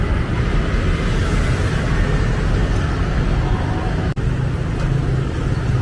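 Steady road traffic noise with motorbikes, broken by a brief dropout in the sound a little past halfway.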